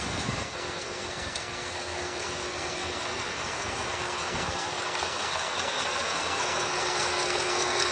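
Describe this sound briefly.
Scania R620's V8 diesel idling steadily.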